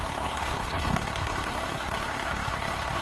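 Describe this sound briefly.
International DT466 7.6-litre inline-six turbo diesel idling steadily.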